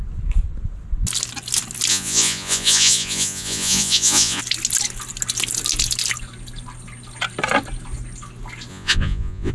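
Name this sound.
water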